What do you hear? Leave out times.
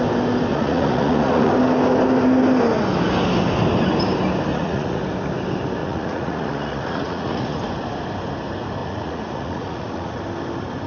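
Union Pacific freight train's cars rolling past on the rails, a steady rumble of wheels and cars.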